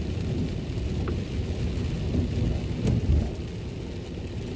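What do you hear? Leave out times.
A car driving on a wet road in the rain, heard from inside the cabin: a steady low rumble with tyre hiss.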